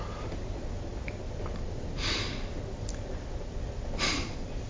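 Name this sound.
breathing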